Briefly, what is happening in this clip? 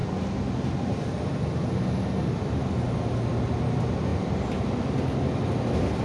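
Cabin noise inside a SOR NS 12 city bus on the move: a steady drone of engine and road, with a few short knocks and rattles.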